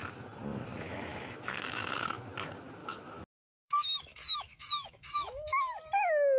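A rough, hissing noise for about three and a half seconds, then, from about three and a half seconds in, a spotted hyena calling: a run of short yelps falling in pitch, about two a second, drawing out into longer whining calls that rise and then hold near the end.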